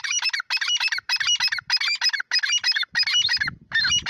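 Grey francolin calling close up: a loud, fast run of repeated high multi-note phrases, about two phrases a second.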